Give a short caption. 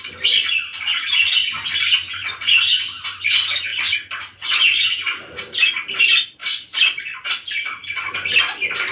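Pet budgerigars chirping and chattering without a break, a busy warble of short sharp notes and squawks.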